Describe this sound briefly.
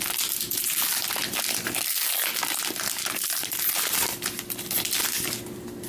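Foil booster pack wrapper crinkling and tearing as it is pried open by hand, a pack that is hard to open.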